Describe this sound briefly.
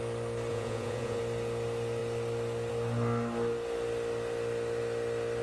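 A 3/4-inch backdraft end mill semi-finishing the walls of a pocket in 4140 pre-hard steel at 3500 RPM.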